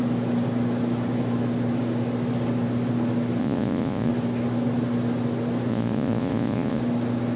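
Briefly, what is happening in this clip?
Indoor HVAC air handler's blower running steadily in cooling mode: a constant rush of air with a low electrical hum.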